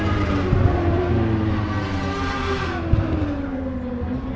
Silverstone Circuit, Towcester, UK - british motorcycle grand prix 2022 ... moto two ...
british motorcycle grand prix 2022 ... moto two free practice two ... inside maggotts ... dpa 4060s clipped to bag to zoom h5 ...